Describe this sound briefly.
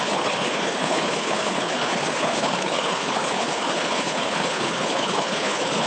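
Stream water rushing steadily over small rocky cascades, an even, unbroken splashing.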